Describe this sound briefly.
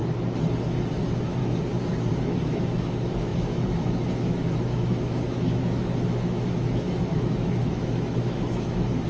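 Aquarium equipment humming steadily, a low even hum with a constant hiss over it.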